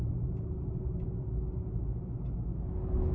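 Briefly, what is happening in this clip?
Steady low rumble and hum of a car ferry's engines and ventilation, heard from inside the ship, with a few faint clicks.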